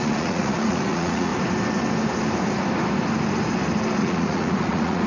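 WAP-7 electric locomotive standing with its onboard machinery running: a loud, steady whirring hum with a low drone.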